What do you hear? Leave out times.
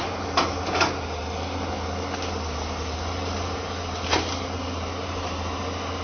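Caterpillar 320C hydraulic excavator's diesel engine running steadily under load, with scattered sharp knocks and cracks as it works through the brush.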